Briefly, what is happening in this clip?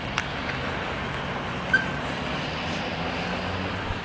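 A few sharp clicks from a backpack strap and its plastic buckle being handled.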